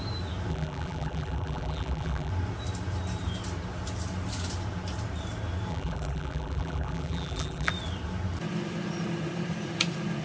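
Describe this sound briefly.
Kitchen knife chopping fresh coriander on a wooden cutting board, a scatter of sharp taps as the blade strikes the board, over a steady low mechanical hum.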